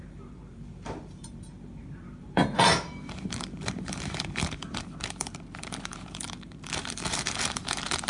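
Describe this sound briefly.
Clear plastic packet of lantern mantles crinkling as it is handled and opened.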